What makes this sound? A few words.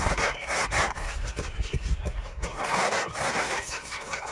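trowel scraping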